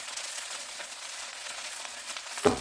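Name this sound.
frying food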